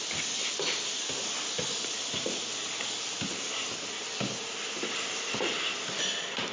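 Footsteps climbing wooden stairs: soft, irregular thumps about every half-second to second over a steady faint hiss.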